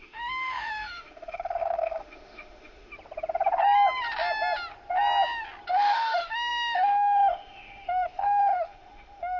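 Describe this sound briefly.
Common cranes calling: loud trumpeting calls come in repeated groups of arching notes with short pauses between them.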